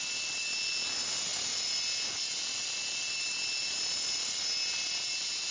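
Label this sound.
belt grinder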